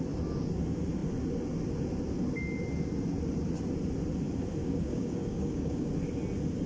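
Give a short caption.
Inside an MRT-3 light-rail car: a steady low rumble throughout.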